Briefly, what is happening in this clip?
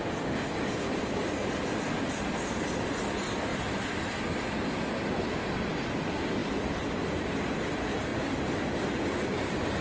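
Cars of a Union Pacific mixed freight train rolling steadily past at speed: steel wheels running on the rail in a continuous rumble and rattle, with wheel clicks over the track.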